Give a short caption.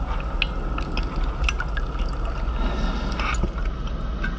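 Muffled underwater noise heard through a camera's waterproof housing: a steady low rumble with a faint steady hum.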